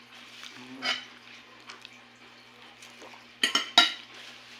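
Metal fork clinking against a glass plate while pancake is cut and eaten: two sharp, ringing clinks close together about three and a half seconds in, with softer taps before.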